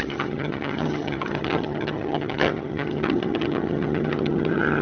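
A car cabin with the engine humming low and many irregular light ticks and taps. A steady high tone starts near the end.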